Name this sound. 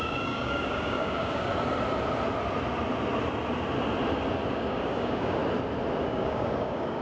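metro train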